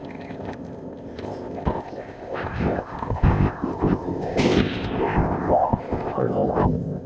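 Water sloshing and splashing right at the microphone as a surfer paddles a soft-top surfboard through chop, with wind buffeting the microphone; a louder splash comes about four and a half seconds in.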